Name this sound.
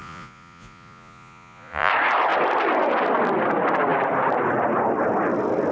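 rocket motor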